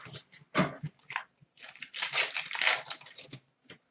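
Hockey card pack wrappers crinkling and tearing as packs are ripped open, in several short bursts, the longest from about two seconds in.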